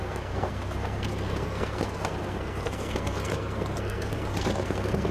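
SUV driving slowly over a loose rock and gravel track, heard from inside the cabin: a steady low engine hum with scattered crunches and knocks of the tyres and body on the stones.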